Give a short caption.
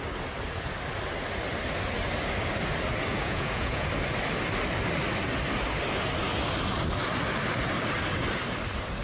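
Ocean surf breaking on a sandy beach.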